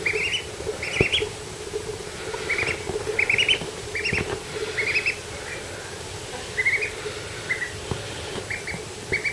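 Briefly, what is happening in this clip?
Duckling peeping.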